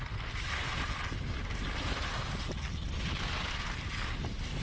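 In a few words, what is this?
skiing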